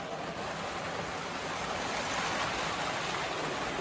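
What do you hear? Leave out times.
Several model trains running around a large layout on metal track: a steady rushing rumble of wheels and motors that swells and fades gently as trains pass closer.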